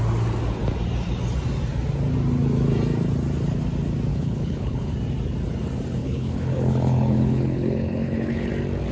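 Coach bus engine running as the bus drives past in traffic, with motorcycles going by; the steady engine hum swells about two and a half seconds in and again around six and a half to seven and a half seconds in.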